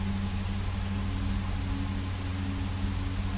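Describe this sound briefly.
A steady low droning hum with a few faint held tones above it, unchanging in level throughout.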